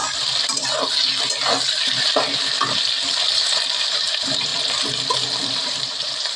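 Sliced potatoes and onions frying in oil in an aluminium kadai, a steady sizzle, with a metal spatula scraping and clinking against the pan at irregular strokes as they are stirred.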